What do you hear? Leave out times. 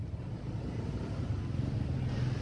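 Steady low engine rumble of buses and street traffic, with people's voices in the background.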